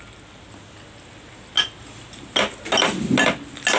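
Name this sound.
spoon and plate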